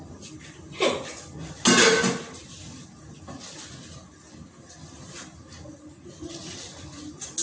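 Metal cooking pots and lids clanking as they are handled and set down on a gas stove, with two sharp knocks about a half and one and a half seconds in, the second the loudest, then lighter clatter.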